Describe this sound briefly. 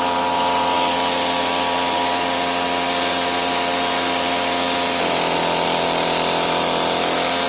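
Ryobi CS26 string trimmer's small two-stroke engine running at high revs while the carburettor's high-speed mixture screw is turned left and right to find the best setting.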